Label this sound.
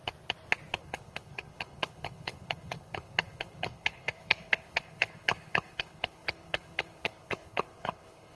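hatchet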